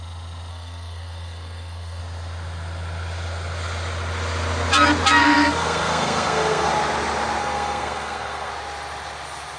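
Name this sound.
truck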